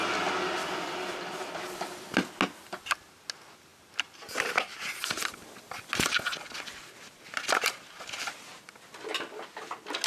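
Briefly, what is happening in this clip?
Hoover WindTunnel self-propelled bagless upright vacuum (model U6630) running steadily.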